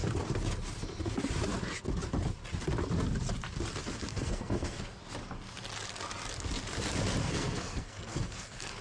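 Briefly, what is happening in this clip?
Cardboard boxes and plastic bags being shoved and shifted by hand in a dumpster.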